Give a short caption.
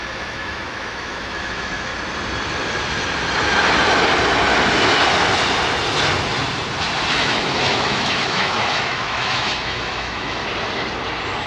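Twin-engine jet airliner engines close to the runway.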